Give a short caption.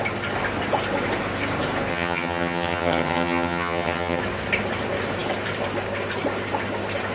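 Aquarium water trickling and bubbling steadily, with many small drips and splashes, over a steady low hum.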